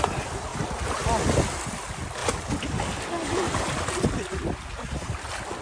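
Rough sea water sloshing and splashing around an outrigger boat's hull and bamboo outrigger, with wind buffeting the microphone and faint voices in the background.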